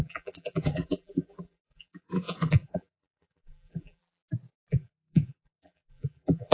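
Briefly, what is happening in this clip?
Typing on a computer keyboard: two quick runs of keystrokes.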